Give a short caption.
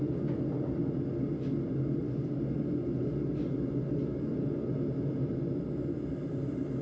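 Gas forge burner running: a steady low rushing rumble with a few faint clicks.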